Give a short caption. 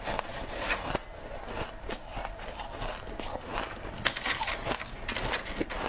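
Freezer frost being chewed close to a clip-on microphone: a dense, irregular run of crisp crunches and crackles as the ice packs and breaks between the teeth.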